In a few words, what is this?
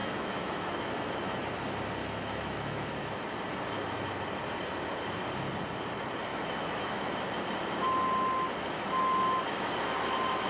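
reversing alarm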